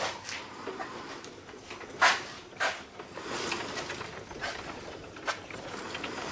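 A Yamaha Banshee quad being pushed by hand out of a shed onto grass, its engine off: scattered knocks, rattles and rustles from the rolling tyres and footsteps, with two louder knocks about two seconds in.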